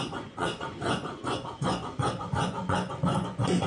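Large fabric scissors cutting through a layer of dress fabric, snip after snip, roughly three cuts a second, with the blades scraping along the work surface. The loudest snip comes near the end.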